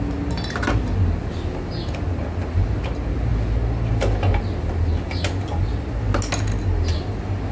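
Light metallic clicks and knocks as carburettor parts on an Efco lawn mower engine are handled and fitted by hand, a few at a time, over a steady low rumble.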